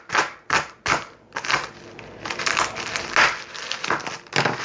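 Plastic bubble wrap crinkling as it is pulled and crumpled by hand, in a run of short rustles with a brief lull partway through.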